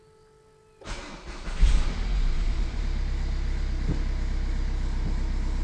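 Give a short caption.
Renault Clio 4's 1.5 dCi four-cylinder diesel engine started for the first test run after a timing-belt replacement: a click.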